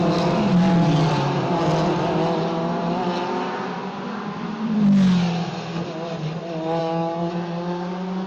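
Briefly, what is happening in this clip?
Several prototype race cars, one after another, with their engines dropping and rising in pitch as they brake and downshift into the corner and accelerate out.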